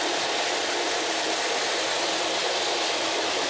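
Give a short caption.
O-gauge model trains rolling along three-rail track, a steady whirring rumble of wheels and motors.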